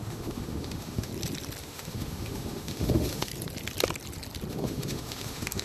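Wind buffeting the microphone in a steady low rumble, with a stronger gust about three seconds in that sets dry leaves skittering and scraping over asphalt in a few short crackles.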